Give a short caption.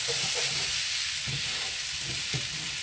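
Chicken fried rice sizzling in a wok while a wooden spatula stirs and scrapes through it. There is a steady hiss of frying, broken by irregular scrapes and knocks of the spatula against the pan.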